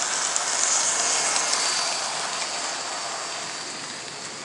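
N-scale model passenger train running on the track: a steady high-pitched hiss of wheels and small motor with faint clicks, growing fainter in the second half as the train moves off.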